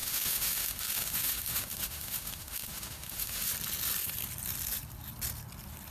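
Dry leaf litter and twigs crackling and rustling in short, irregular bursts as a hand reaches in and picks a morel mushroom, quieter near the end.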